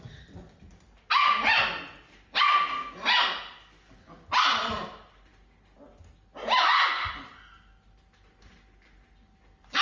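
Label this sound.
dog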